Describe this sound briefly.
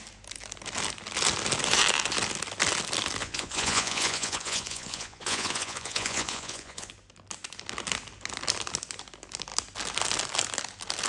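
Plastic snack packaging crinkling and crackling as it is handled.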